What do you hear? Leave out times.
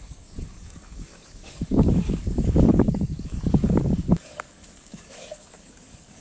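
A herd of goats milling on a dirt yard: scattered hoof and shuffling sounds and a few short, faint bleats.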